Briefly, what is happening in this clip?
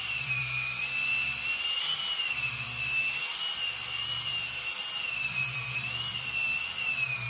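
Handheld power sander with a disc sanding jujube wood, running with a high whine that wavers in pitch as it is pressed and moved over the surface.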